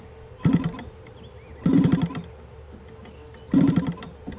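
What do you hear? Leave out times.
RC Aero Products JC Evo 28cc gasoline model-airplane engine being started: about seven short pops with pauses between as it fires and dies.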